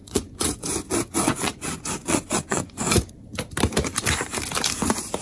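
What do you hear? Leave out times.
Cardboard shipping box being opened by hand.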